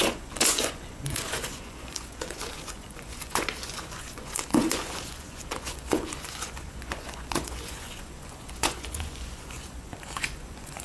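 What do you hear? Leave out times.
Glitter slime being stretched, folded and kneaded by hand: a run of soft, sticky crackles and clicks as it pulls apart and presses together.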